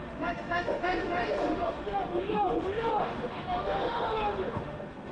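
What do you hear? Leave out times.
Several players' voices shouting and calling to each other across the football pitch during play, overlapping one another.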